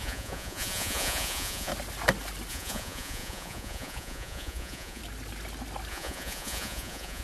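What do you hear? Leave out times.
Water trickling from a pipe into a full plastic bucket.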